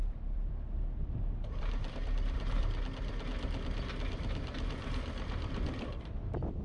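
Electric anchor windlass hauling in the anchor chain: a fast, even mechanical clatter from about one and a half seconds in until shortly before the end, over a steady low hum.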